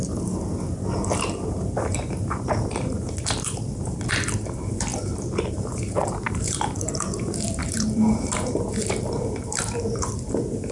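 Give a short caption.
A person chewing mouthfuls of rice and curry eaten by hand, with many small wet mouth clicks and smacks. Fingers mix rice on a metal plate between mouthfuls.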